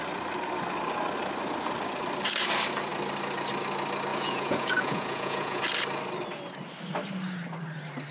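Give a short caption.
Small delivery van's engine running steadily.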